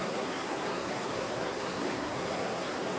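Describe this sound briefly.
Shallow rocky creek flowing steadily over stones and riffles.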